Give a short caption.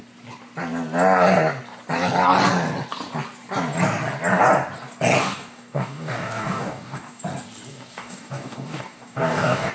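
Two dogs play-fighting, growling and snarling at each other in irregular bouts with short sharp clicks between them.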